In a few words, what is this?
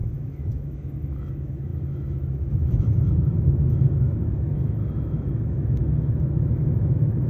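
car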